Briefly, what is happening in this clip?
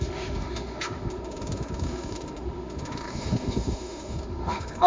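Fishing reel being cranked against a hooked striped bass, its gears and clicks running over a steady low hum.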